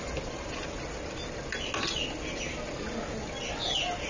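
Near-quiet room with two sharp clicks about two seconds in, then a few short falling bird chirps in the background near the end.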